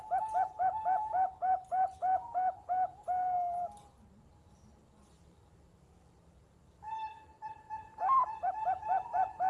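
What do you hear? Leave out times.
A Perkutut Bangkok zebra dove singing.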